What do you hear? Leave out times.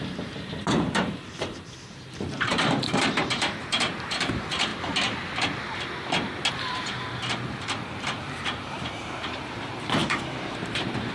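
Footsteps on the wooden planks of an old railway bridge: irregular knocks and thuds as people walk across.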